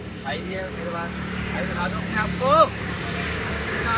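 Indistinct voices and short pitched calls, one louder call rising and falling nearly three seconds in, over a steady low rumble of traffic or an idling engine.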